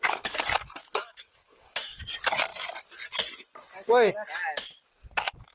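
Hand hoes striking and scraping stony earth and rock while digging, an irregular series of sharp metal chinks and thuds. A short cry of "ui" about three and a half seconds in.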